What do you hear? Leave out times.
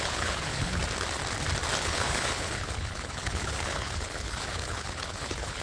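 Heavy rain pattering densely on a Vango Starav 200 tent's flysheet, heard from inside the tent, with a low rumble of wind underneath.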